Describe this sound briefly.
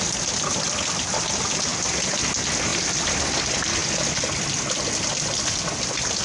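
Heavy rain falling steadily: a dense hiss full of small drop hits.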